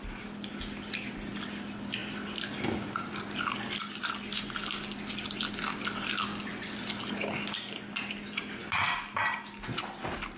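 Close-miked chewing of boiled octopus tentacle: many short wet smacks and clicks of the mouth, with the odd knock of a bowl being handled, over a steady low hum.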